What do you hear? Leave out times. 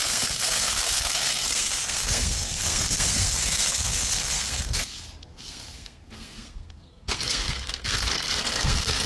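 A chef's knife cutting through a slow-cooked beef shank on paper, faint light ticks and scrapes.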